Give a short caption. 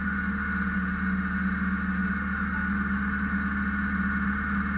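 Kart cross engine idling steadily at a constant pitch while the car stands still, heard from the onboard camera in the cockpit.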